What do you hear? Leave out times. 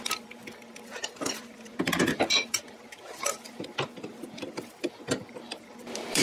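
Scattered metal clicks and taps of pliers working a cotter pin in a steel castellated axle nut on a Kubota RTV 900 front hub.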